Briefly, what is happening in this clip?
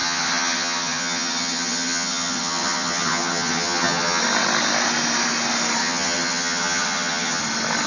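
CopterX 500 electric RC helicopter's brushless motor and rotor spooling up.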